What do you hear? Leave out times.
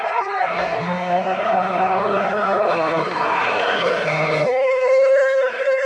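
A wailing, siren-like sound played loud through a concert PA, several tones slowly sliding up and down in overlapping swells.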